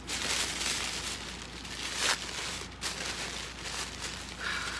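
Plant shipping wrap being handled and unwrapped by hand: irregular rustling and crinkling, with one sharper crinkle a little past two seconds in.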